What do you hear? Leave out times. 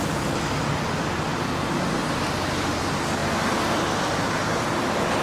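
City road traffic: cars passing with a steady wash of tyre and engine noise, and a low engine hum running underneath.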